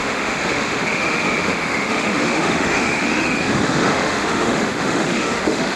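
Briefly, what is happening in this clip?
Wind buffeting the microphone: a steady rushing noise.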